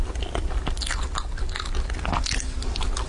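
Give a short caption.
Close-miked eating of flaky glazed pastry: biting and chewing with many short, crisp crackles of the crust scattered throughout.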